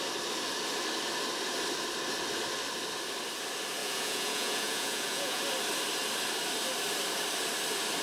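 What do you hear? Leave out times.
LSWR M7 class 0-4-4 tank steam locomotive standing and venting steam in a loud, steady hiss that does not pulse.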